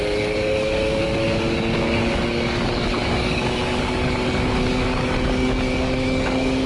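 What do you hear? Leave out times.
Zündapp CS 50 moped's two-stroke single-cylinder engine, bored out to 70 cc, running hard under way.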